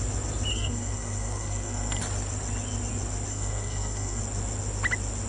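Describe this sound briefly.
Steady, high-pitched insect chorus trilling continuously, with a scattered few short, high bird chirps and a couple of sharp clicks.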